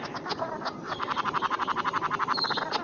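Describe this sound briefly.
Male flame bowerbird's courtship display call.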